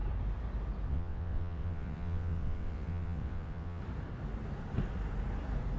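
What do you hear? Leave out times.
Steady wind rumble on the microphone and rolling noise from a moving bicycle, a fluttering low roar with no distinct events.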